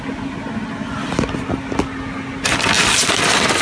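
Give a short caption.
Two sharp clicks.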